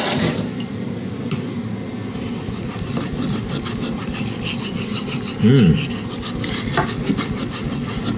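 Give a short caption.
A nagura stone rubbed rapidly back and forth on a wet Shapton #5000 water stone, a gritty scrubbing that raises a slurry on the stone's surface.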